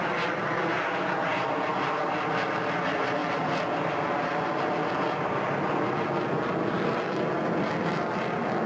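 F/A-18 Hornet fighter's twin General Electric F404 turbofans running loud and steady as the jet pulls a hard, high-G turn overhead, a dense jet roar with its pitch shifting slowly.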